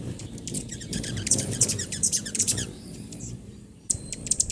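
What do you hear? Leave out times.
Hummingbirds giving rapid, sharp, high chip notes and short squeaky twitters, in several bursts with brief breaks between them.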